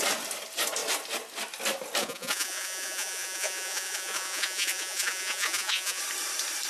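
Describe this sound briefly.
Water in a saucepan on the stove.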